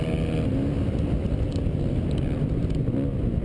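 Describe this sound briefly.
Off-road dirt bike engine at full throttle, accelerating hard off a mass race start.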